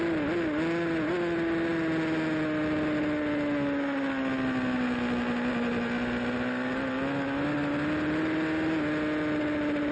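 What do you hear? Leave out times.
Honda CBR1000RR's inline-four engine running hard at high revs, heard from on board the bike.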